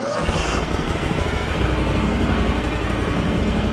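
Terramite compact backhoe's engine running steadily, starting up loud about half a second in; a steady hum joins about two seconds in.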